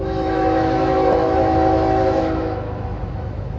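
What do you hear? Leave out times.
Diesel locomotive's multi-chime air horn sounding two long blasts, each a chord of several steady tones, over the low rumble of the approaching train.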